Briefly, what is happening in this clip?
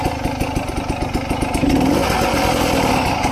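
Two-stroke enduro dirt bike engines of a Sherco 250 SER and a KTM 300 TPI revving in repeated short bursts, each rev rising and falling in pitch, with a lower steady engine note between bursts as the bikes climb over rocks.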